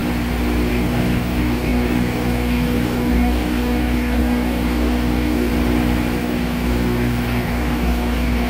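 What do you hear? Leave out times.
Steady electrical hum with a low rumble and hiss.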